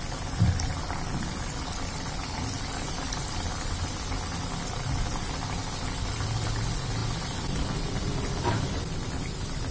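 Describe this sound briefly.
Hot oil in a kadhai sizzling steadily around steamed coriander and gram-flour vadi slices as they are laid in one by one to fry, with a few faint ticks.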